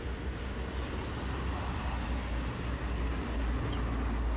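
Steady low rumble and hiss of outdoor background noise, swelling slightly near the end. The last of a cat's meow falls away at the very start.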